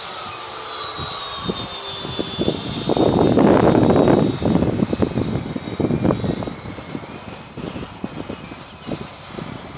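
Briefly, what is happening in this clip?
90 mm electric ducted-fan RC jet (Stinger) flying, heard as a thin, fairly steady whine whose pitch drifts with throttle.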